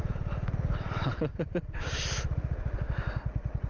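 Motorcycle engine running steadily under way, a rapid even exhaust pulse. A brief voice comes about one and a half seconds in, and a short rush of hiss follows just after.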